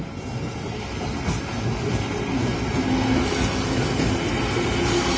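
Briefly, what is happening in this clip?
Odakyu commuter electric train passing slowly through a level crossing, its wheels squealing in high tones over a steady rumble of wheels on rail.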